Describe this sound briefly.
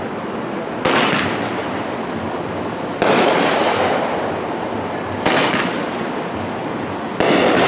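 Iron Man Fireworks Laser Blitz, an 18-shot 500-gram cake firework, firing its shots one after another.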